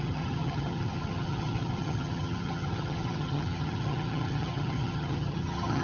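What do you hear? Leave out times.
Chevrolet Camaro ZL1's supercharged 6.2-litre V8 idling steadily.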